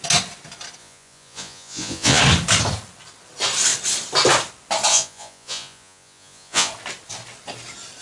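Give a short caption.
Hands moving wires and soldering tools about on a hard floor: scattered clicks, knocks and short rustles at an irregular pace, with three louder bumps spread through.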